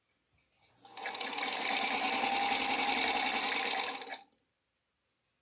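Sewing machine stitching a seam through two fabric rectangles while chain piecing. A short click comes about half a second in, then a steady run of rapid, even needle strokes for about three seconds, which stops about four seconds in.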